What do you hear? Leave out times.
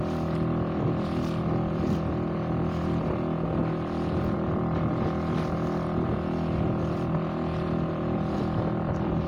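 Small motorboat's engine running steadily at an even speed while the boat is under way.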